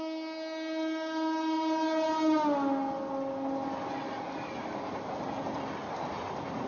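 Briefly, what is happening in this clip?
Locomotive horn sounding as an express passenger train speeds past.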